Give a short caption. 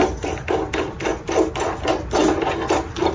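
Idler bearing pulley turned by gloved hands on its mount on a steel bar.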